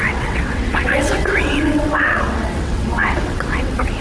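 Two young women whispering close to the microphone, with a single sharp click about one and a half seconds in.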